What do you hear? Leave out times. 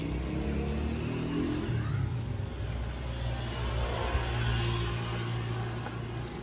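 A motor vehicle engine running nearby.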